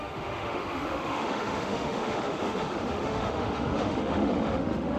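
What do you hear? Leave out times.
Jet engines of a nine-aircraft aerobatic formation, the Surya Kiran team's Hawk jet trainers, passing overhead.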